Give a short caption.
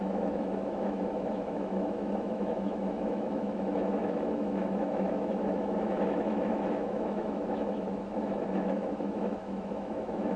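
Steady mechanical hum with a few fixed tones, starting and stopping abruptly.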